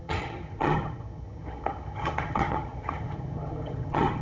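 Airsoft sniper rifle firing two sharp shots about three seconds apart, with a few faint clicks between them.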